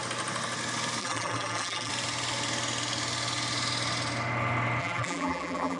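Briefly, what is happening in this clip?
Rikon 70-100 mini lathe running with a steady motor hum while a hand-held turning tool cuts a spinning denim micarta (denim cloth set in epoxy) blank, giving a harsh, continuous scraping hiss.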